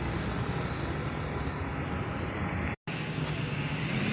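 Roadside traffic noise with a double-decker bus's diesel engine running. The sound cuts out briefly about three seconds in, and near the end a rising engine whine begins as a vehicle speeds up.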